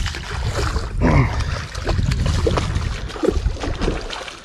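Hooked bowfin thrashing and splashing at the water's surface close to a kayak, dying down near the end.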